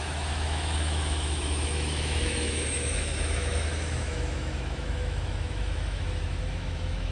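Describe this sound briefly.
Diesel truck engines labouring up a hill as heavy trucks pass.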